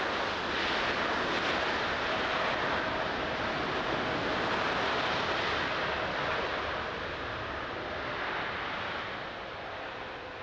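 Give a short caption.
Boeing 777-300ER jet landing.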